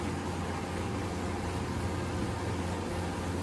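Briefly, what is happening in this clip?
Tractor's diesel engine running steadily under way, a constant low drone with no change in pitch or loudness.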